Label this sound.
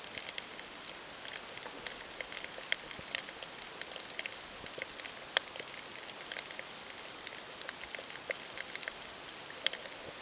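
snapping shrimp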